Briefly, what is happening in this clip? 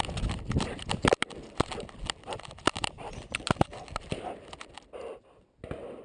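Labrador retriever's paws running through snow, heard close up from a collar-mounted camera.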